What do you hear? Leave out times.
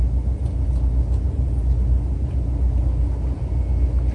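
A steady low outdoor rumble that flickers in level.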